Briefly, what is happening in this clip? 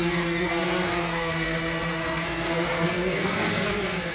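Walkera QR X350 Pro quadcopter in flight: its four brushless motors and propellers buzz steadily, the pitch rising and falling as it manoeuvres.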